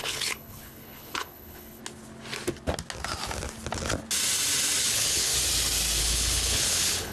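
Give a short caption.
Paper and plastic food packaging crinkling and tearing, with containers scraping and clicking as they are handled.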